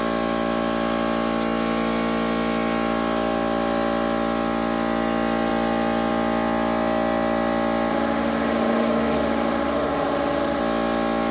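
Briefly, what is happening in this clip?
Air-powered bodywork tool running: a steady air hiss over a constant machine hum, with the air cutting off briefly a few times.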